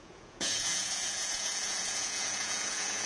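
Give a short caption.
A short knock.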